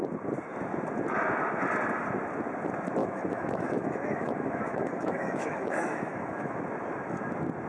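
Freight train running past on the tracks, a steady rumble.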